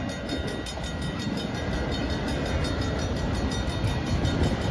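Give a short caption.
Freight train of autorack cars rolling past a grade crossing, steel wheels running on the rails with a continuous rumble and rattle.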